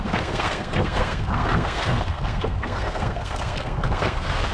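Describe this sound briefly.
Strong wind blowing over the microphone, with choppy lake water slapping and splashing against a kayak's bow.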